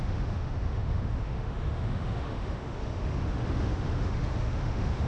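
Airflow buffeting the camera microphone of a paraglider in flight: a steady rushing wind noise, heaviest in the low end.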